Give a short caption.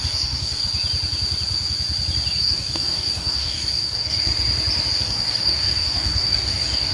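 A steady high-pitched insect drone that holds one pitch throughout, over a continuous low rumble.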